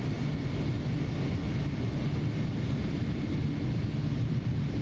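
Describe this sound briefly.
Cabin noise inside a Boeing 777-300ER taxiing on the ground: a steady rumble of the jet engines at taxi power, with a faint high whine held throughout.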